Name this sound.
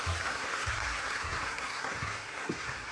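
audience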